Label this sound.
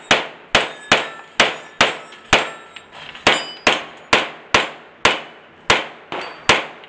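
gunfire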